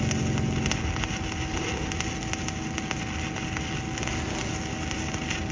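Stick (shielded metal arc) welding arc on steel pipe, crackling steadily with rapid irregular pops as the electrode burns.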